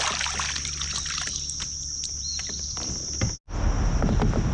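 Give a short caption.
Water splashing and trickling at a kayak.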